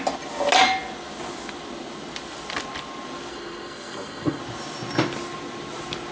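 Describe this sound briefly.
A few scattered knocks and metallic clinks of tools and engine parts being handled.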